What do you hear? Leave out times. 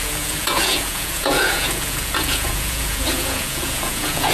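Ground chili and tomato spice paste sizzling as it fries in a metal wok, stirred with a metal spatula whose edge scrapes and clicks against the pan at irregular intervals.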